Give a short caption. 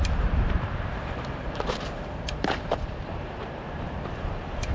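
Low rumble of wind on the microphone, broken by a few sharp knocks.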